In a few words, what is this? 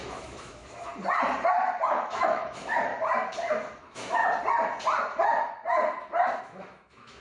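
dog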